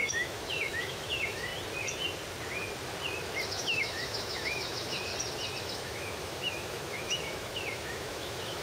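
A songbird calling in a string of short, separate chirps that bend up and down in pitch, over a steady outdoor hiss. About three and a half seconds in, a fast, even ticking runs for around two seconds.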